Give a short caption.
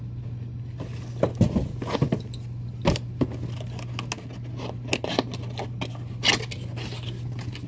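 Cardboard and plastic packaging of a NECA Predator Throne diorama box being handled and opened: scraping, rustling and scattered knocks over a steady low hum.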